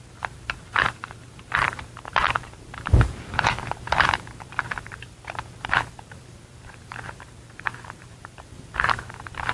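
Plastic 2x2x2 Rubik's cube being turned by hand: irregular clicks and clacks of the layers rotating, in quick clusters with short pauses between.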